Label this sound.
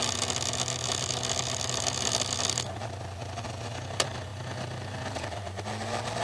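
race car engine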